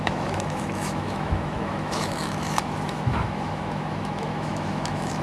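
Paper pull-tab tear strips being ripped off a sealed iPhone box: two short rasping tears about three seconds apart, with a few small clicks of the cardboard being handled. A steady low hum runs underneath.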